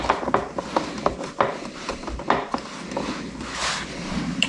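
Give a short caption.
Hard plastic side cover being pressed and worked onto a MotorGuide Xi3 trolling motor's head, its clips being lined up: irregular plastic clicks, knocks and rubbing.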